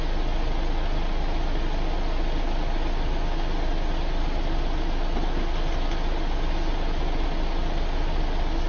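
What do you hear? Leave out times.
A Scania OmniCity articulated bus (Scania N94UA) heard from inside the passenger saloon, its engine running with a steady drone.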